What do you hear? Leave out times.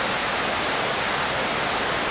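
Steady rush of the 9/11 Memorial's South Pool waterfall: water pouring in sheets down the pool's walls into the basin.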